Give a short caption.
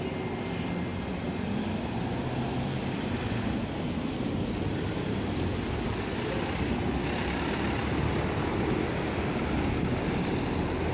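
Road traffic ambience.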